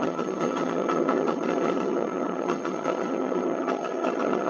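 A train of Pullman coaches running past at speed: a steady loud rumble with many small irregular clicks from the wheels.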